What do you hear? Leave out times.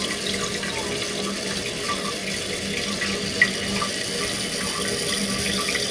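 Dual-flush toilet cistern refilling after a half flush: a steady hiss of water running in through the fill valve.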